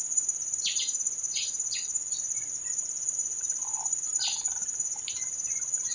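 Steady high-pitched drone of insects in riverside forest, with a few short bird chirps scattered through it.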